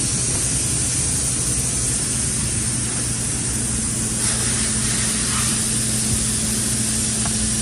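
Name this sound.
background noise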